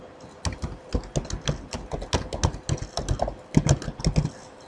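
Typing on a computer keyboard: an irregular run of quick key clicks, starting about half a second in.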